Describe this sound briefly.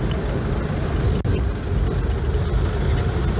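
Steady street noise with a vehicle engine running close by.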